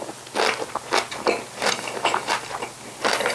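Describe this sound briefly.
Close-up chewing of a kimchi wrap (kimchi ssam).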